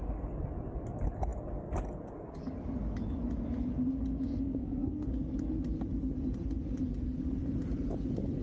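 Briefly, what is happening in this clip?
Steady low rumble of wind and road noise on the microphone of a camera carried on a moving bicycle.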